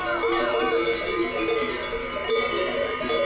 Ascending cows and their farmer. recorded at 2000 meters up the mountain. WLD
Gsteigwiler, Switzerland, 1 August 2009